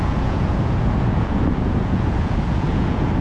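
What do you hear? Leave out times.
Steady road noise of a car driving on wet roads: a low rumble under tyre hiss, with the hiss swelling briefly a few times.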